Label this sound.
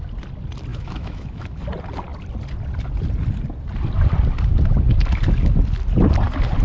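wind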